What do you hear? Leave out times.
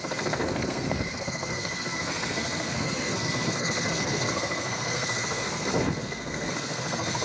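Firefighting helicopter with a coaxial-rotor Kamov build hovering low over the sea to fill its slung water bucket: steady rotor and turbine noise with a thin, steady high whine.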